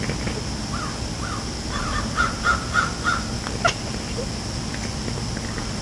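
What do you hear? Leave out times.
Long-haired calico cat chattering at birds.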